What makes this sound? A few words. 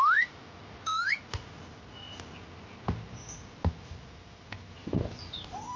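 monkey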